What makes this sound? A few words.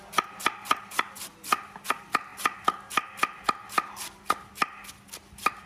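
knife chopping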